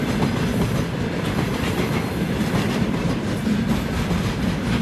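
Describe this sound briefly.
Freight train of container flatcars rolling past: a steady rumble of steel wheels on rail with irregular clacks over the rail joints.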